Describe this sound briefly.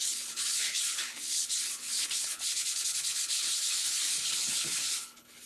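60-grit sandpaper rubbed by hand over the painted metal base of a gumball machine in quick back-and-forth scratchy strokes, scuffing up the glossy paint so new paint will stick.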